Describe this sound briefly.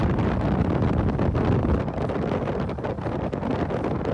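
Wind rushing and buffeting the microphone on a moving motorcycle.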